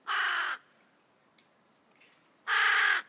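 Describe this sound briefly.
Crow calling close by.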